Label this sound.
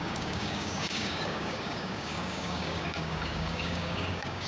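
outdoor ambience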